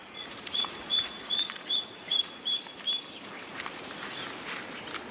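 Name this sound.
bird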